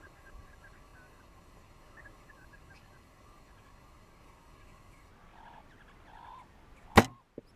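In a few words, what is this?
compound bow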